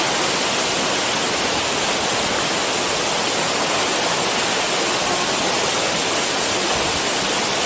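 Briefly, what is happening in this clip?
Nachi Falls, a tall waterfall, sending out an even, steady rush of falling water with no change in level, a hiss weighted toward the high end.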